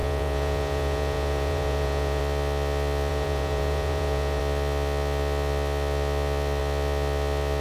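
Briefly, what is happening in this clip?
A steady electrical hum made of several fixed tones, strongest in the deep bass, with no change in pitch or level.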